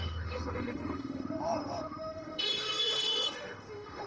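A single horn blast lasting just under a second, a little past the middle, over the chatter of people standing around. A low hum fades out about a second in.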